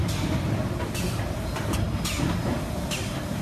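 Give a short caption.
Aluminum hot-forging machinery running: a loud, steady drone and hum with frequent irregular metallic clatter and knocks.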